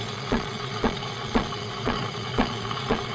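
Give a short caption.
Breville Infuser steam wand hissing into a pitcher of milk as the milk is steamed.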